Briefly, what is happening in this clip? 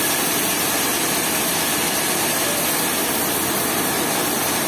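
Large vertical band sawmill running steadily as its blade cuts a wide slab lengthwise from a trembesi (rain tree) log. The noise is loud and unbroken, with a few steady tones over a dense hiss.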